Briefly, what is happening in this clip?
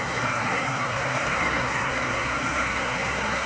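Caterpillar 312C hydraulic excavator's diesel engine running steadily while digging and loading, its note dipping and rising with the load, with a few brief sharp knocks.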